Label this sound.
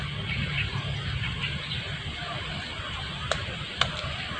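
ambience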